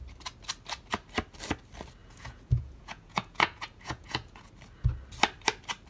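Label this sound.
ink blending tool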